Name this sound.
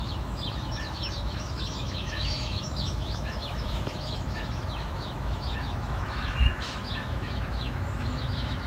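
bird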